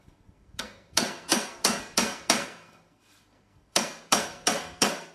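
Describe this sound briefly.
Hand hammer striking a chisel held against red-hot rebar in a vise, metal on metal, chiselling detail into a forged dragon head.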